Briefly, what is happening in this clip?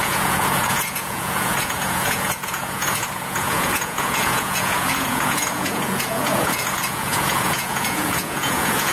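Bottle washing machine with a rotary bottle feeder running: glass bottles continually clinking and rattling against each other and the guide rails as the turntable crowds them along, over a steady low machine hum.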